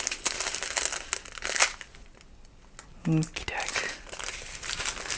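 Small plastic packets of round resin diamond-painting drills crinkling and rustling as they are handled and sorted. There is a short pause a little after one and a half seconds in.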